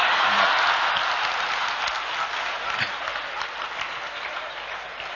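Audience applause that breaks out suddenly, is loudest at the start, and fades away slowly over several seconds.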